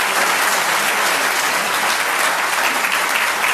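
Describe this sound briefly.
Audience applauding.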